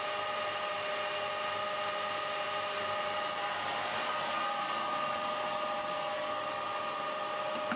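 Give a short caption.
Harrison CNC lathe turning stainless steel with flood coolant spraying on the part: a steady whine from the spindle drive over the hiss of the coolant.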